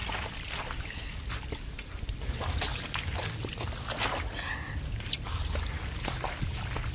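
Irregular splashing and sloshing in shallow muddy floodwater, with many short sharp splats, as fish are grabbed by hand and dropped into a plastic bucket.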